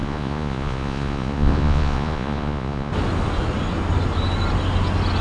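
Low vehicle rumble of street traffic with wind on the microphone; a steady low engine hum sets in about halfway through.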